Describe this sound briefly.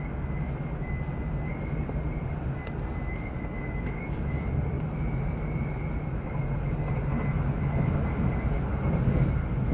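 Passenger train running at speed, heard from inside the carriage: a steady low rumble with a thin steady high whine and occasional faint clicks.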